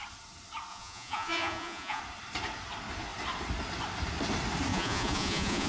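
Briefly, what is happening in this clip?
Nishitetsu train passing through the station without stopping.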